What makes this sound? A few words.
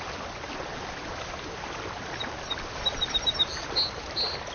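ocean birds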